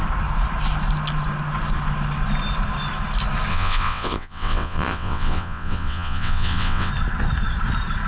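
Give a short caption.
Steady low rumble with scattered small clicks and knocks from fishing tackle being handled on the boat.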